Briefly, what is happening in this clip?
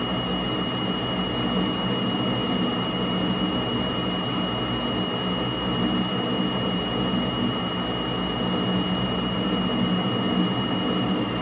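Metal lathe running steadily, its spindle turning the workpiece with a boring bar held in the bore. A steady high whine sits over the even machine noise.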